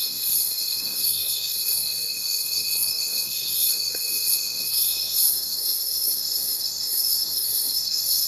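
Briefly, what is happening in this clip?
Night insect chorus.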